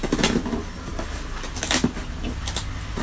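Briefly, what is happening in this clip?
Scissors snipping and scraping while cutting open a cardboard box: irregular clicks and short rustles over a steady low hum.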